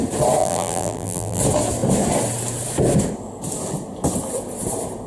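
Cardboard packing being moved around inside a large cardboard kit box: scraping and rustling handling noises, with one sharp knock about three seconds in.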